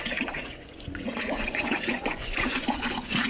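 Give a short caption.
Water running and splashing at a boot-washing station as muddy hiking boots are rinsed.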